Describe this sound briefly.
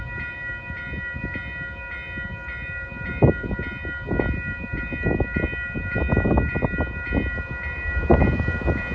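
Level-crossing warning bell ringing steadily as a freight approaches.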